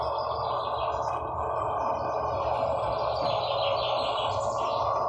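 Birds chirping in a bird video played through a small device speaker, over a steady background hiss.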